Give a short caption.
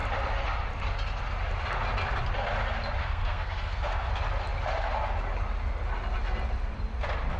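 Heavy diesel machinery running: the Hitachi excavator and wheel loader give a steady low rumble.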